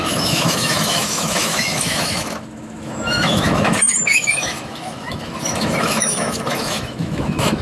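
Link-Belt 240L excavator travelling on steel triple-grouser tracks: its Isuzu 6.5 L six-cylinder turbo diesel running under load with the track chains clanking, and short high squeaks from the undercarriage. The noise drops briefly about two and a half seconds in.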